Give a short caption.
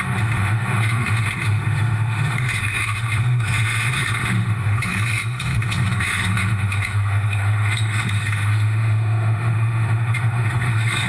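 Rally car engine running hard at speed, heard from inside the stripped, roll-caged cabin, with a steady rush of gravel and tyre noise. The revs shift briefly a few times with gear changes.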